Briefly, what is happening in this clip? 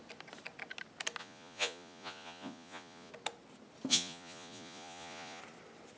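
Screwdriver working the set screw of an industrial sewing machine's upper thread tension assembly as the assembly is taken off: irregular small metal clicks and taps.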